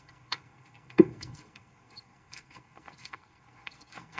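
A few light clicks and taps, with one sharp knock about a second in, as a disconnected car battery cable and its terminal clamp are handled and moved.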